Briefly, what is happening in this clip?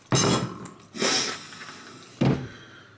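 Table noises at a finished meal: a metal spoon clinking against a ceramic bowl, a plastic juice bottle lifted and set down with a knock on the wooden table, and a man's loud breathy exhales, ending in a long groaning sigh.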